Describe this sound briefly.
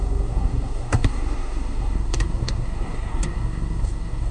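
Steady low hum inside the cabin of an idling 2021 Mazda CX-5 with the 2.5-litre turbo, with scattered light clicks from the infotainment control knob and buttons being worked.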